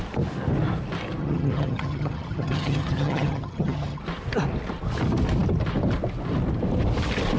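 Wind buffeting the microphone, with water sloshing and splashing around a plastic sit-on-top kayak as it is pushed off into choppy water; a leg pushing in the water splashes near the end.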